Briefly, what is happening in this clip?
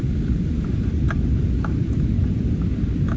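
Steady low rumble of wind and lake water, with scattered light ticks and taps from a cloth bag of food being squeezed and handled over an aluminium pot.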